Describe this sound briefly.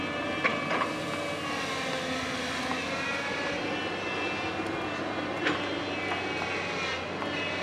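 JCB crawler excavator's diesel engine running under load with its hydraulics working, the engine note shifting as the arm swings and dumps soil. A few short sharp knocks stand out.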